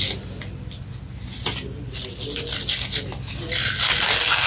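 Cardboard starch box being torn and peeled away from a block of baked starch: faint scratching at first, then louder tearing and rustling near the end.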